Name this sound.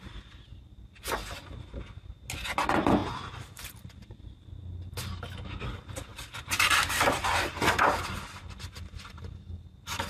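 book pages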